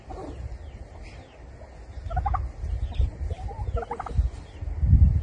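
White domestic turkey tom gobbling three times, short warbling bursts spaced about two seconds apart. A low rumbling noise rises near the end.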